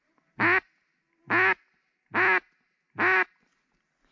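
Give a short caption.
A series of loud, nasal duck quacks. A quick run opens it.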